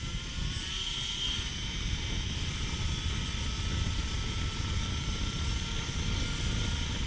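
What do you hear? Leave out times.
Go-kart engine heard from on board at racing speed, revving up along the straights and dropping off into the corners several times over.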